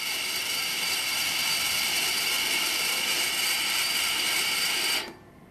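Small benchtop metal lathe running with a steady high-pitched gear whine as it spins a model engine flywheel in its chuck, then switched off and winding down to quiet about five seconds in.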